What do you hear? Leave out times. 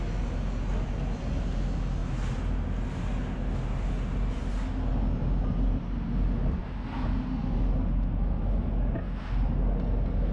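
Steady low machine hum under a dense, even background din.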